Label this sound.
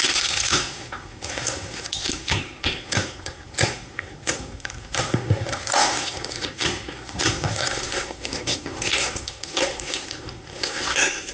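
slime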